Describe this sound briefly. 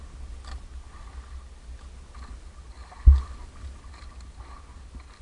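Steady low rumble of wind and sea around a small outrigger fishing boat.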